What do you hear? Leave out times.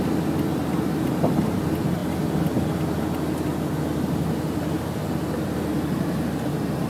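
Steady low rumble of engine and tyre noise, heard from inside a moving road vehicle.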